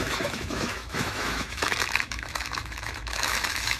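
Plastic snack wrappers crinkling as they are handled: a continuous rustle made up of many small crackles.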